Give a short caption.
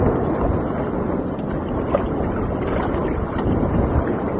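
Steady wind noise on the microphone, an even rushing sound with no distinct events.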